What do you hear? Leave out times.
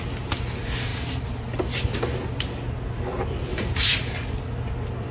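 Rustling and scraping of a hot-staple plastic welder being handled and set against a broken plastic tab on an ATV fender.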